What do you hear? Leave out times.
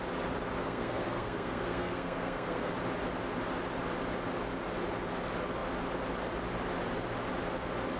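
Jetmelter stack melter aluminum melting furnace running: a steady rushing noise with a constant low hum under it.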